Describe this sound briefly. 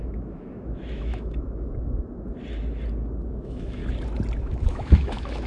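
Wind rumbling on the microphone and water splashing and lapping at the side of a boat while a hooked fish is reeled in on a spinning reel.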